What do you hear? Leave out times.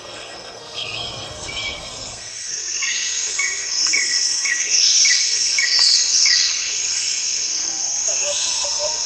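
Many songbirds singing and calling at once over a steady high hum, with two spells of a fast, low trill of pulsed notes and a low rumble underneath at two points.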